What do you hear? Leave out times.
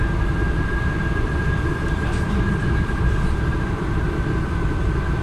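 Passenger train running at speed, heard from inside the carriage: a steady low rumble of wheels on the track with a constant high-pitched whine over it.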